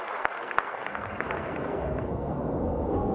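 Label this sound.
applause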